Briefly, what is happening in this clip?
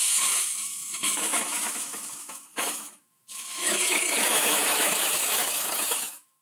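Hollowing tool cutting inside a Holm oak hollow form spinning on a wood lathe: a hissing scrape of wood being cut.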